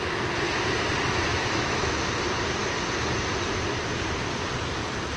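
Heavy rain pouring down steadily, an even hiss with no breaks.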